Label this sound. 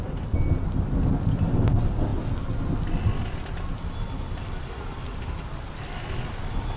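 rain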